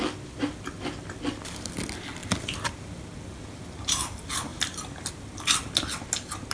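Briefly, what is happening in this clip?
Hand rummaging in crinkly foil snack bags of puffed rice snacks, crackling and crunching in bursts.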